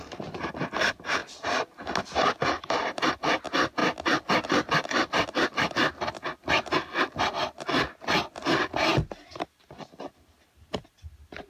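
Rapid scratching and rubbing, about six quick strokes a second for roughly ten seconds, then a few scattered clicks near the end.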